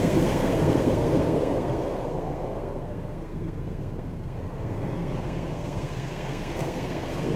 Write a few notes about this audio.
Situated right by the waters edge by rocky tide defences as the tide comes in. Lom Mikrousi microphones, Sound Devices Mix Pre 6ii recorder.